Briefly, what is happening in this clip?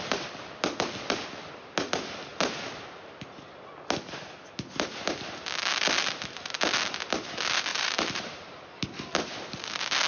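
Fireworks display.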